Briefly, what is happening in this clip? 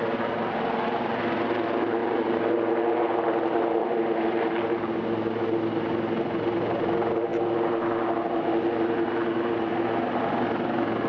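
Wildcat naval helicopter hovering low over a ship's flight deck and touching down, its rotors and twin turboshaft engines running steadily.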